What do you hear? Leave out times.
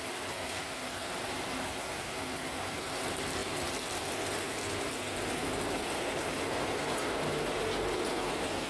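Hot oil sizzling steadily in a frying pan as coated pieces of food are laid in and fried.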